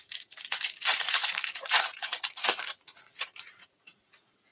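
Foil wrapper of a trading-card pack being torn open and crumpled by hand: quick, irregular crackling for about three seconds, then a few faint ticks as the cards are handled.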